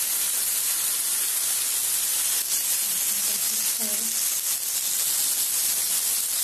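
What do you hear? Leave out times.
Masa picadas topped with salsa sizzling on a hot griddle: a steady, even frying hiss.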